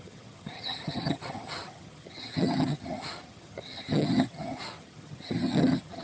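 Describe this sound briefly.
English bulldog snoring and wheezing in her sleep.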